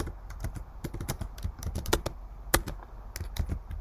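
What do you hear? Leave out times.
Computer keyboard typing: irregular keystroke clicks.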